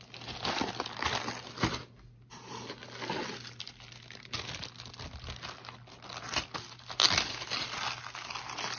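Clear plastic zip-top bags crinkling and rustling as they are handled and pulled open. There is a short lull about one and a half seconds in, and the loudest crinkles come about seven seconds in.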